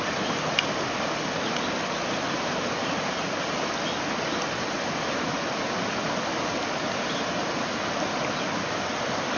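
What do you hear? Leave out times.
Shallow river running steadily over rocks: a continuous rushing of water.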